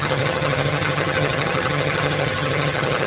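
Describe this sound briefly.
An engine running.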